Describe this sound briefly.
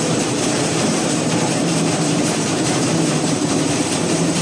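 Grizzly G0513X2 bandsaw running with its blade ripping through a green walnut log pushed on a sled: a loud, steady sawing noise.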